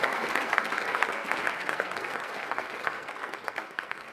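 Audience applauding, the clapping growing steadily quieter and fading away.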